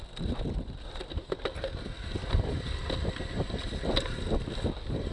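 A cyclocross bike rolling and pedaling over bumpy dirt: rumbling tyre and wind noise on the camera's microphone, with many small knocks and rattles from the bike.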